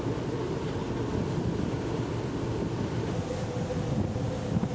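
Wind buffeting the microphone over the steady drone of a ferry under way, with a faint steady hum running through it.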